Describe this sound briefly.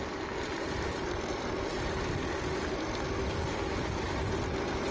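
Wind buffeting a handlebar camera's microphone with a low, fluctuating rumble and tyre noise as the bicycle rolls along an asphalt lane.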